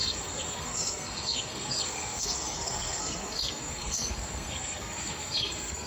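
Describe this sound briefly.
A flock of cedar waxwings calling.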